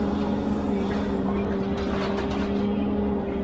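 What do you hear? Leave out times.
Ponsse Elephant forwarder's diesel engine running steadily at a constant speed while the crane works, with a few brief knocks.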